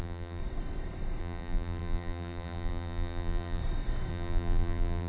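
Room tone: a steady low rumble with faint steady hums and no distinct sound event.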